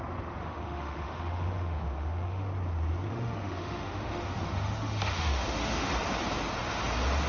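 A vehicle engine running low, its pitch rising and falling, as the vehicle drives through floodwater with a rush of water that grows louder about four and a half seconds in.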